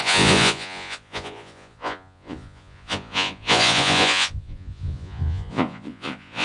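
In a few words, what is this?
cordless drill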